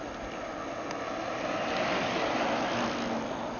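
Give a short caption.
Mountain bikes rolling past on a paved road.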